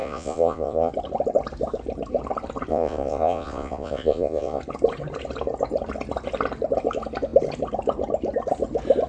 Sound effects > Natural elements and explosions
Large cauldron water with small bubbles.